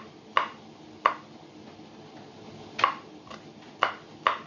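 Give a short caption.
Kitchen knife slicing chilli peppers on a wooden cutting board.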